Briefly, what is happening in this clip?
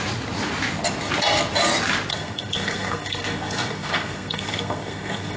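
A thin wooden stirrer scraping and clicking against the inside of a small saucepan as a melted beeswax mixture is stirred.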